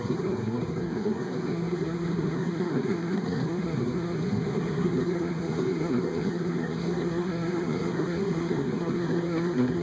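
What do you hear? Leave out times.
Kawasaki ZX-6R motorcycle's inline-four engine idling steadily.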